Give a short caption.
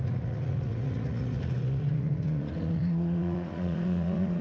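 Honda Integra DC5's four-cylinder engine under hard acceleration on track, heard from inside the cabin. It pulls up through the revs in long rising sweeps.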